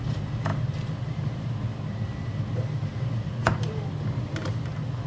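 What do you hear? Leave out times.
Kitchen knife cutting through a lemon.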